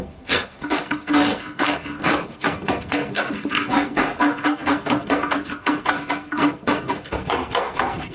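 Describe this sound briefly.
A hand chisel paring and scraping out a groove in a pine board in quick repeated strokes.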